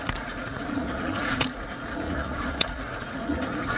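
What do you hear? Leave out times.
Water spraying and splashing inside a Bosch dishwasher during its wash cycle.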